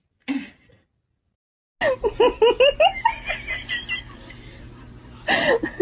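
A person laughing in quick, rhythmic bursts that fade out, then start up again near the end.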